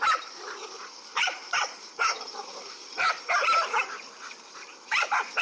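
Dogs barking in sharp, irregular barks as they attack a king cobra, with a flurry of barks about three and a half seconds in and another near the end.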